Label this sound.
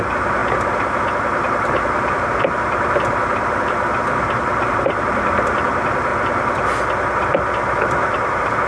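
vehicle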